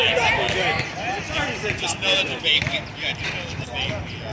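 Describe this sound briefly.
Several people talking and calling out at once, overlapping and indistinct.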